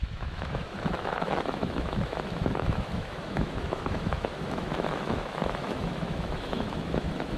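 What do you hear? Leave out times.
Footsteps through deep beech leaf litter in the rain: a dense, irregular crackle and patter of wet leaves.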